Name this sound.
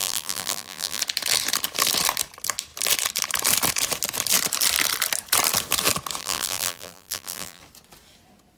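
foil wrapper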